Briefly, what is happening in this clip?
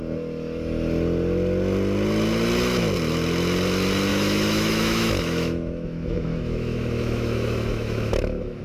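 Porsche boxer engine at full throttle, its pitch climbing through each gear and dropping sharply at every upshift, several hard pulls in a row.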